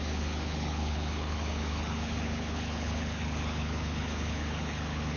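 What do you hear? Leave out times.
Wood-Mizer LT40 portable sawmill running on its diesel engine while the band-saw head cuts along a cant.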